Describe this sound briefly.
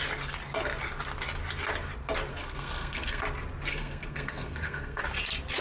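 A wooden spatula stirring pieces of blue swimming crab being blanched in boiling water in a pan: scattered clicks and knocks of spatula and shells against the pan, over a steady low hum.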